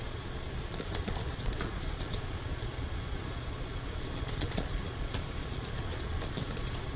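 Typing on a computer keyboard: scattered clusters of keystroke clicks, over a steady low background hum.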